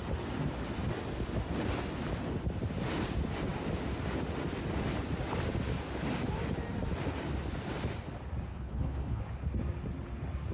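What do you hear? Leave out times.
Water rushing and splashing along the hull of a moving fishing boat, with wind gusting on the microphone and the boat's engine running underneath.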